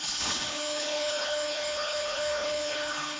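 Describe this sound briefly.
CNC wood router spindle running at a steady high speed while its bit mills a wooden cabinet door panel: a constant whine over a cutting hiss, broken by a few brief clicks.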